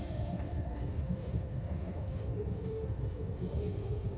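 Crickets chirring in a steady, unbroken high-pitched drone, with a faint low rumble underneath.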